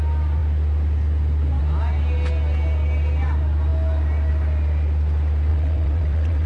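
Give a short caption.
Steady low drone of a train standing at the platform, its engine running without let-up.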